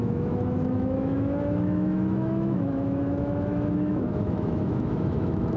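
Supercharged Audi R8's engine heard from inside the cabin under acceleration, its note climbing steadily and dropping at an upshift about two and a half seconds in before pulling up again.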